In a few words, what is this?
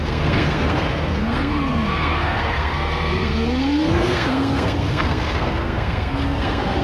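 motorcycle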